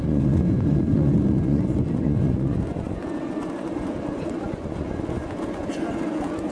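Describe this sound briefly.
Cabin noise inside a Boeing 767-300ER in its climb.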